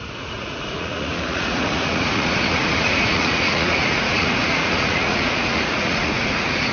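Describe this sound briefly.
Tokaido Shinkansen high-speed train passing at speed on an elevated viaduct.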